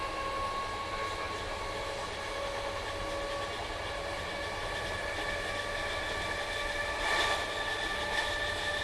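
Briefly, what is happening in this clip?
Class 319 electric multiple unit heard from inside its motor coach: the traction motors whine in several tones that rise slowly in pitch as the train gathers speed, over a steady running rumble.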